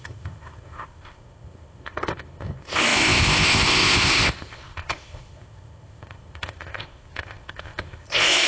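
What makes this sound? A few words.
cordless drill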